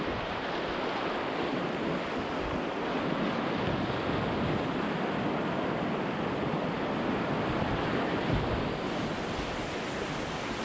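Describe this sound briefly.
River rapids rushing steadily around a kayak, the whitewater churning and splashing close by.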